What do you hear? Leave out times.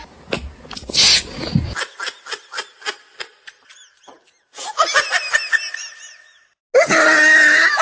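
Several short pet clips run together: people laughing, and a cat vocalizing in drawn-out calls.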